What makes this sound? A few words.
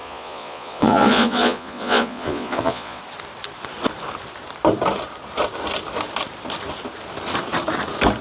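handling noise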